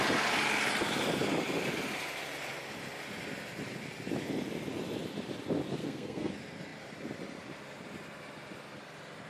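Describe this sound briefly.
A motor vehicle passing close by.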